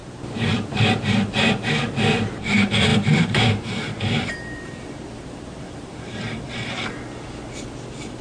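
Fine-toothed hand saw cutting through a small block of wood, with quick, regular rasping strokes about three a second for some four seconds that then stop.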